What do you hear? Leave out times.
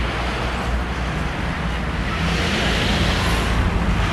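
Road traffic: a car passing on a nearby street.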